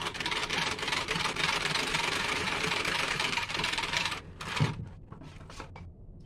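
Electric hand mixer running at speed, its beaters whisking a thin gram-flour and yogurt batter in a bowl, for about four seconds before it is switched off. A short knock follows about four and a half seconds in.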